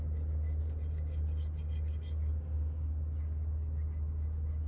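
Razor blade scraping old silicone sealant off the oil-cooler mounting surface of a Cummins ISB 6.7 engine in quick, repeated short strokes, over a steady low hum.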